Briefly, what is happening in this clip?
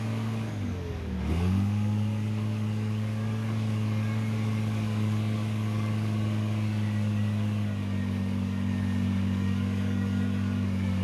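Old log skidder's diesel engine running steadily, heard from the operator's seat.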